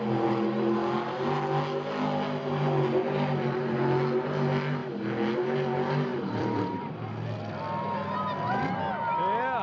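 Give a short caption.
Monster truck's supercharged V8 engine revving hard through a donut run, its pitch rising and falling over and over.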